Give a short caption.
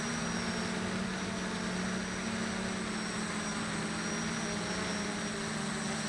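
DJI F450 quadcopter's electric motors and propellers buzzing steadily, heard from the camera on the airframe; the pitch shifts with the throttle.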